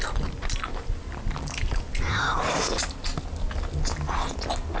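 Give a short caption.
Close-miked wet chewing and mouth sounds of steamed chicken momos soaked in gravy, eaten by hand.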